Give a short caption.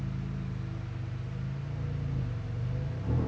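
Low droning soundtrack of held deep tones that shift in steps.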